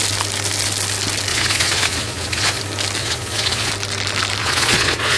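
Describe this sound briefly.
Plastic cling film being peeled off a sheet of rolled-out tart dough.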